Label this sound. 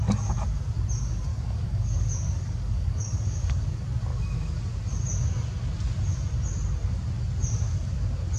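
chirping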